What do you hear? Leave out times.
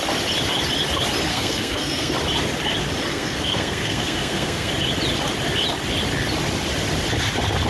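Cyclone Remal's strong wind rushing through trees and palm fronds, a steady noisy rush.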